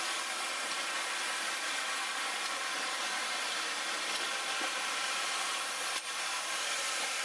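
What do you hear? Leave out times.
GWR Hall class steam locomotive 4953 Pitchford Hall moving slowly with its cylinder drain cocks open, giving a steady hiss of steam that grows louder as it draws close.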